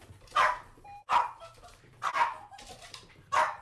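A dog barking: four loud single barks, roughly a second apart.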